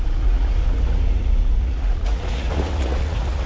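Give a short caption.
2020 Ford Ranger 4x4 driving off-road.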